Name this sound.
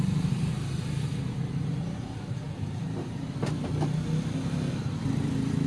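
engine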